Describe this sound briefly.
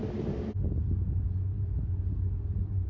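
Pontoon boat's motor running under way.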